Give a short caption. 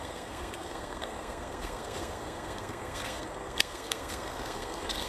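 Hand pruning clippers cutting a fresh grapevine.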